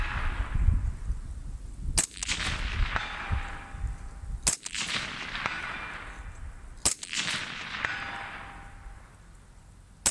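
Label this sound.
rifle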